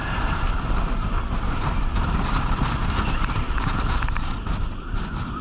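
Roller coaster train speeding along steel track: a steady heavy rumble of wheels and structure, mixed with wind rushing over the on-board camera microphone.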